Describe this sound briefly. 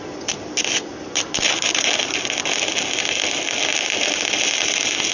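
Stick (MMA) welding arc from an ARC200 inverter welder burning a 4 mm electrode at about 160 amps.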